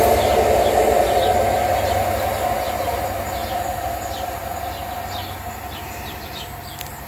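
Class 43 HST power car's diesel engine and the train's wheels on the rails, steadily fading away as the train draws into the distance. Birds chirp more and more clearly through the second half as the train noise falls.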